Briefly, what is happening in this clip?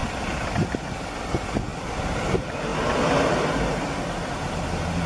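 Twin jet engines of an Airbus A320-family airliner climbing away after takeoff.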